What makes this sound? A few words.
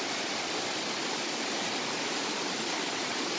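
waterfall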